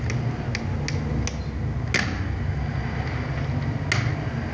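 Sharp plastic clicks from a laptop's keyboard and case as fingers press on it, about six at uneven intervals, the loudest a little over two seconds in. A steady low hum runs underneath.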